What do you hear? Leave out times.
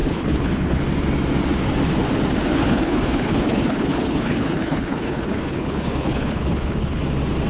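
Helicopter in flight heard from inside the cabin: the rotor and engine make a steady low hum with a rushing noise over it, unchanging throughout.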